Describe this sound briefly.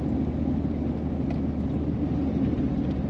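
Steady low rumble of engine and road noise inside the cab of a 2000 Chevrolet Silverado 2500 pickup driving at speed on a winding paved road.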